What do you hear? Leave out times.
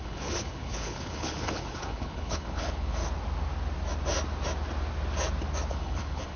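A European otter moving through riverbank grass and over the ground: scattered scratchy rustles and light clicks over a steady low hum.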